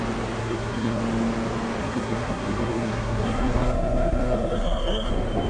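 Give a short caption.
Subway station noise from a New York City subway train standing at the platform: a steady mechanical hum and rumble.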